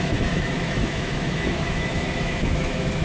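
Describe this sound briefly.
Steady mechanical hum with a thin, constant whine, like a running fan or workshop machine.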